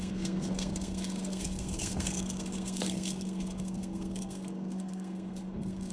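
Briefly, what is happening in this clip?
Metal chain fish stringer clinking and rattling in the hands as a catfish is clipped onto it, with scattered short clicks, over a steady low hum and rumbling wind-and-water noise.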